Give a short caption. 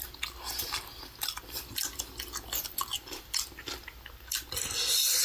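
A person chewing a mouthful of mixed rice, with a metal spoon clicking and scraping against a metal bowl as he scoops. Faint overall.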